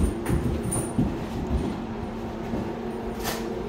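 Light clicks and taps of a young German shepherd's claws and paws on a hardwood floor as it moves around the man and sits, several in the first second or so and one more near the end, over a faint steady hum.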